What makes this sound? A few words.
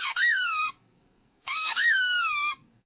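squeak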